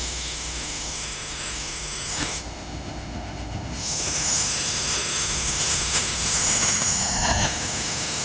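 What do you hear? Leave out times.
Sentinel diesel shunter running as it hauls a rake of oil tank wagons past, a heavy rumble carrying a steady squeal.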